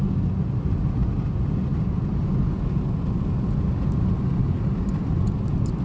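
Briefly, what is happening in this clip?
Steady low rumble of road and wind noise from a moving car.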